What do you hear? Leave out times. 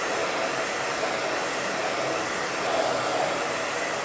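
Hand-held hair dryer switched on and blowing steadily, used to dry fresh paint on a small craft box.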